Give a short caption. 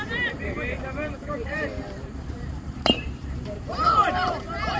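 Scattered shouts and chatter from baseball players and spectators across the field.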